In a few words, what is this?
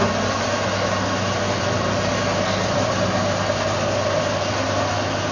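wood lathe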